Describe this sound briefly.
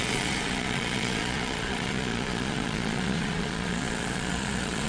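Heavy diesel engines of a Liebherr mining excavator and a Komatsu 730E haul truck running steadily as the excavator digs and swings its bucket, a continuous low drone that shifts a little in pitch as the machine works.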